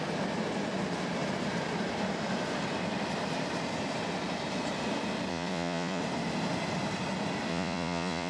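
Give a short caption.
A diesel locomotive hauling a freight train passes close by.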